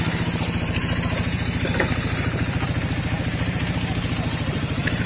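A small engine running steadily at an even speed, with a rapid regular pulse.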